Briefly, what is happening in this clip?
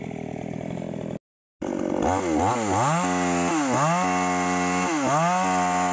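Falcon chainsaw running at high revs, cutting into a rubber tree trunk, its engine note dipping and recovering as the chain bites.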